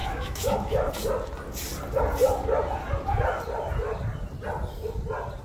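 French bulldog barking repeatedly in a quick string of short calls, several a second.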